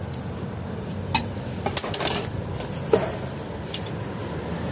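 A handful of light clinks and knocks of tableware, spaced about a second apart, some with a brief ring, over a steady street-stall background hum.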